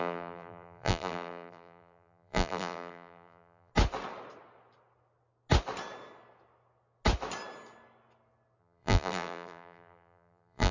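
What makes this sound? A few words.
pistol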